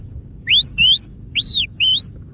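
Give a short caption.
A sheepdog handler's shepherd's whistle giving commands to working dogs: a quick run of short, sharp rising whistle notes.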